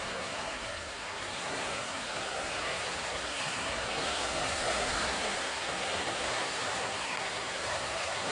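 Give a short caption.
Steady wash of small waves and wind by the shore. A few short, faint high chirps rise and fall through it now and then.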